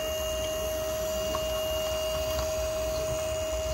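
Dapol Class 59 DCC-fitted model locomotive running along the track: a faint, steady high-pitched whine from its motor and decoder, with a few light clicks.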